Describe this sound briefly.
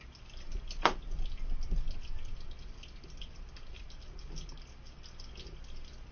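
Small toy ball knocking and rolling on a wooden floor as a cat bats and chases it: a scattering of sharp taps with a few dull thumps.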